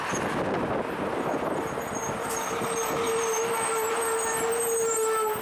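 Rolls-Royce Tay turbofans of a Gulfstream G-IV on short final: a steady jet whine that grows louder and cuts off near the end, over gusty wind buffeting the microphone.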